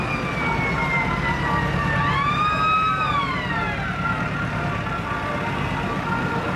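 Sirens wailing, their pitch sliding up and falling away, over the steady low running of vintage military jeep engines driving slowly past.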